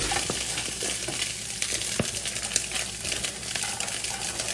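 Garlic, egg and crab sizzling steadily in a hot wok, with scattered clicks and light taps. Near the end cold cooked rice is tipped into the wok from a plastic container.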